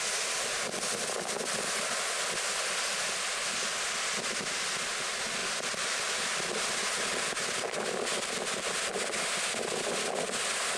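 Storm waves breaking and washing over a slipway and sea wall: a steady rush of heavy surf. Gusts of wind buffet the microphone now and then.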